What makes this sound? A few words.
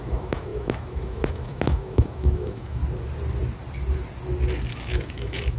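ambience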